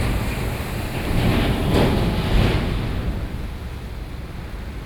Intersection, traffic noise, Thunder, Train traveling through, Sony PCM D50+ Soundman OKM II
Yangmei City, Taoyuan County, Taiwan, 14 August 2013, 13:47